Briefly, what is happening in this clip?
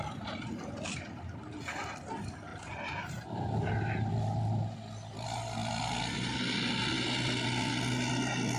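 Diesel engine of a Mahindra 475 DI tractor pulling a trailer loaded with soil.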